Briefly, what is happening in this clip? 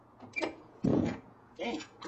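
A run of sharp knocks and rattles as a person handles the front door right beside a doorbell camera.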